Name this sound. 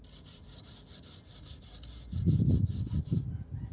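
scrubbing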